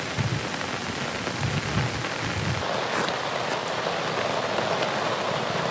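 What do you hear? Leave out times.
Very heavy rain falling steadily, a dense hiss with scattered sharp drop hits.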